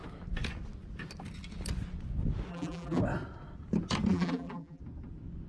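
Knocks and clatter of a fishing rod, reel and landing net against a plastic fishing kayak as a fish is reeled in and netted, with the loudest knocks a little past the middle, over a steady low rumble.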